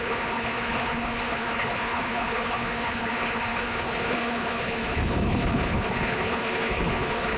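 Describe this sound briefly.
3DR Solo quadcopter's four electric motors and propellers whining steadily, heard from a camera mounted right beneath them, over a rush of air.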